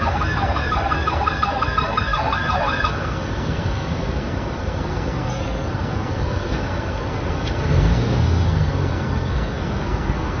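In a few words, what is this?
siren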